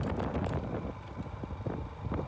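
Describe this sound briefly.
Wind buffeting the microphone over a motorcycle engine running along a rough dirt track, with frequent knocks and rattles from the bumps.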